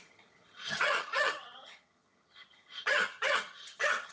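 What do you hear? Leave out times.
A Pomeranian barking over and over in quick runs of barks, with a few short pauses between the runs.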